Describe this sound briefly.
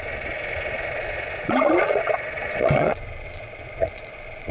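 Underwater sound picked up through a camera's waterproof housing.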